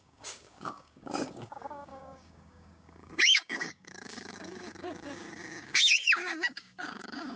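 Chihuahua growling steadily, broken by two sudden, loud, sharp outbursts, one about three seconds in and one about five and a half seconds in.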